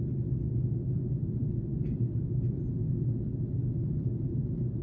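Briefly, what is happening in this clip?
Steady low rumble of cabin noise inside an Airbus A330-300 airliner.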